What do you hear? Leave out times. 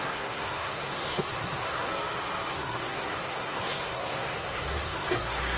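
Steady outdoor street background noise, a hiss of distant traffic.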